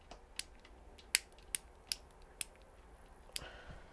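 Plastic switch on an RV ceiling light fixture being clicked by hand, about six sharp clicks, unevenly spaced, in the first two and a half seconds.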